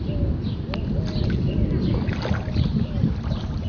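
Feet in slide sandals wading through ankle-deep floodwater on a paved street, the water sloshing and splashing with each step, over a heavy rumble of wind on the microphone.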